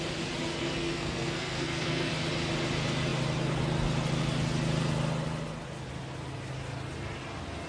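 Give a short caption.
Steady low engine hum.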